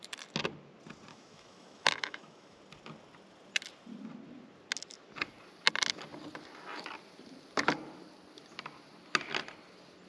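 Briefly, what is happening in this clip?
Irregular sharp clicks and small handling noises from a hand wire stripper and thin stranded wires being stripped and twisted together.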